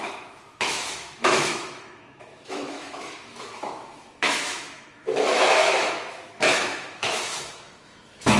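Steel putty blade spreading and scraping wall putty across a wall in repeated strokes, roughly one a second, each starting sharply and fading. One longer smoothing stroke comes just past halfway, and the loudest stroke comes near the end.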